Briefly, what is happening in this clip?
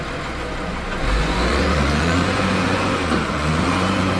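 Dresser motor grader's diesel engine running steadily under load while the blade grades dirt.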